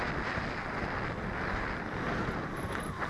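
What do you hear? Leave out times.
Wind buffeting an action camera's microphone over the rumble of a full-suspension mountain bike rolling down a dirt trail.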